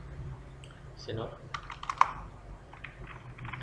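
Computer keyboard keys being pressed, a short run of keystrokes about two seconds in with one sharper, louder click among them, while text is deleted in a code editor. A low steady hum runs underneath.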